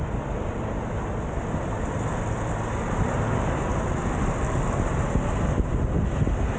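Steady rumble of a small vehicle riding over a cobblestone street, with wind buffeting the microphone.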